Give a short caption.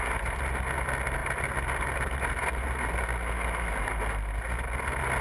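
Off-road buggy's small engine running as the buggy drives along a dirt trail, heard from a camera mounted on the buggy.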